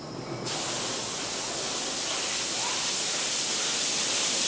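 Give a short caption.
Narrow-gauge steam locomotive working past with a loud hiss of steam.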